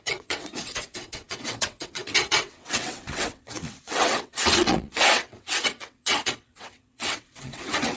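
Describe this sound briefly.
Steel trowels scraping grey cement mortar across the backs of ceramic wall tiles.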